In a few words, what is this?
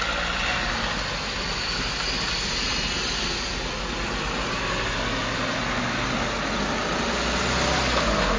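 level crossing bell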